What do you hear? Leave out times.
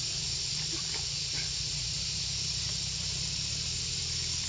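Steady outdoor ambience: an even high hiss over a low rumble.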